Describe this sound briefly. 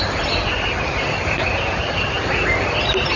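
Outdoor ambience of a steady, high insect drone.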